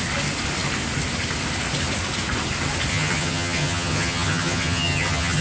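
Steady, even outdoor hiss of background noise with no distinct source. A faint short chirp comes about four and a half seconds in, and a soft low bump follows just after.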